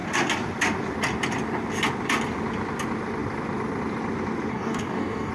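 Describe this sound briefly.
Crane truck's engine running steadily while it holds the load.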